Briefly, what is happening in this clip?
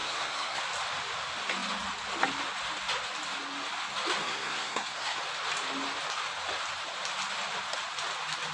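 Steady hiss of rain falling.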